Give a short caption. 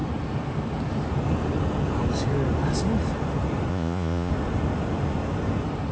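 Bryant furnace blower running with a steady hum.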